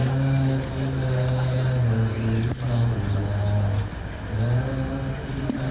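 An engine running steadily with a low hum, its pitch shifting slightly and dropping away briefly about four seconds in.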